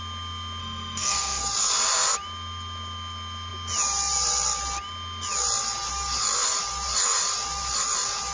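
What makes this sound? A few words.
disc sander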